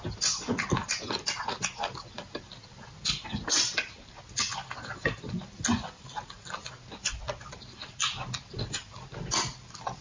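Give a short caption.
Close-miked eating sounds from chewing starch fufu and soup by hand: wet lip smacks and mouth clicks at an irregular pace.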